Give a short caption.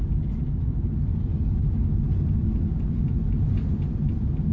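Boeing 747-400 heard from inside its upper-deck cabin: a steady low rumble as the airliner rolls along the runway after landing.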